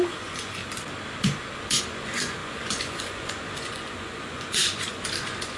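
A few sharp little clicks of a die-cast toy car being handled as its small doors are snapped open, the loudest near the end, with faint ticks between.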